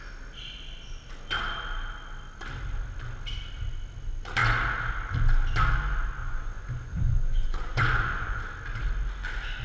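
Squash rally: the ball struck by rackets and hitting the walls, about every second and a half, each hit with a short echoing ring, and sneakers squeaking briefly on the court floor.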